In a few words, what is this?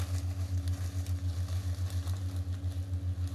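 plastic wrapper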